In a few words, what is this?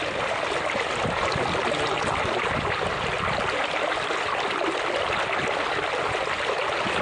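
rushing noise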